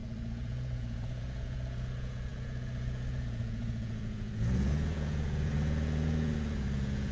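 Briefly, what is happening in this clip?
UAZ Hunter engine pulling hard in low gear through deep mud.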